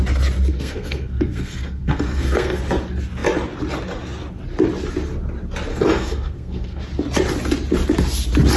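Scattered rustling and soft knocks of a small boxed item and its packaging being handled and taken out, with a few sharper taps.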